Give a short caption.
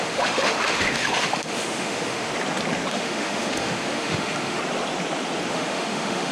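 Mountain stream water rushing steadily over rocks. Scattered clicks and knocks sit over it.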